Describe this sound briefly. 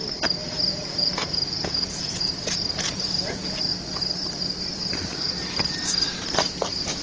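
Crickets chirping in a steady, high-pitched chorus, with scattered faint clicks.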